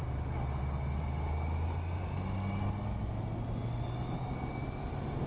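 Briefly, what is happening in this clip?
Motorcycle engine running on the move, its pitch climbing and dropping several times with throttle and gear changes, under heavy wind and road noise on the bike-mounted camera.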